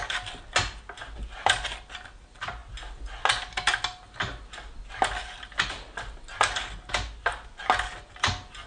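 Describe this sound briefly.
Vevor deep-throat shrinker-stretcher working a strip of sheet metal.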